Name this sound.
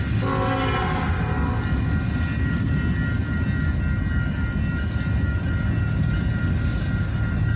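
train horn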